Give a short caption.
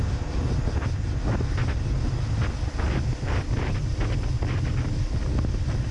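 Heavy wind buffeting on the microphone of a Husqvarna WRE125 motorcycle ridden at speed. The bike's two-stroke single-cylinder engine runs steadily underneath the wind.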